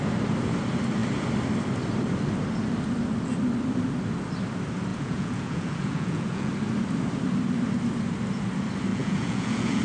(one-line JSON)
{"title": "Trachilos, Crete, wind in electric wires", "date": "2019-04-30 13:20:00", "description": "the day was windy and there's kind of aeolian harp in the wires....", "latitude": "35.51", "longitude": "23.63", "altitude": "2", "timezone": "Europe/Athens"}